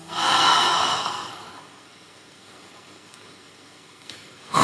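Two short, audible breaths like sighs or gasps, one about half a second in and one near the end, with only faint hiss between them.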